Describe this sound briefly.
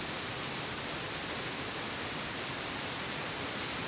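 Wind blowing through the forest canopy, rustling the leaves in a steady hiss.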